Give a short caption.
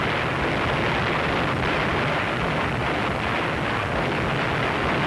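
A battleship's twin-mount 5-inch secondary guns firing in quick succession, the shots running together into one steady, dense rumble with no clear gaps.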